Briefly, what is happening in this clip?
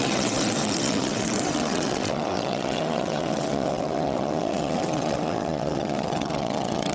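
Small 6–7 hp ketinting racing-boat engines running flat out: a loud, steady engine drone.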